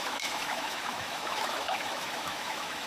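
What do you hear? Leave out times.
Shallow stream running over stones, a steady rush of water, with a few short clicks and splashes.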